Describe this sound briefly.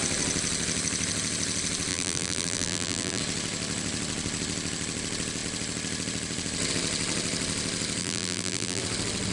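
Hand-built miniature V12 engine of 12 cc running on compressed air: a fast, even chatter of air exhausting from the cylinders over the clicking of its tiny valvetrain.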